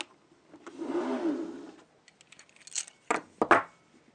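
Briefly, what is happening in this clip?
Antique iron handcuffs, a 1941 M.C.I. pair with chain, being handled and set down.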